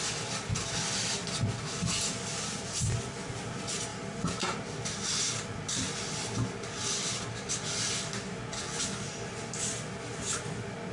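Handling noises on a tabletop: a few light knocks and bumps, the loudest about two and a half seconds in, amid soft, repeated rustling as something is handled.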